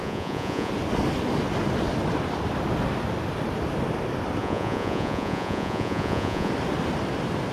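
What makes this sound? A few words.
surf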